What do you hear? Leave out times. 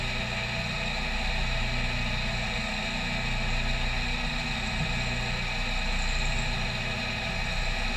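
CNC milling machine cutting an aluminium plate with an end mill on a 2D adaptive toolpath.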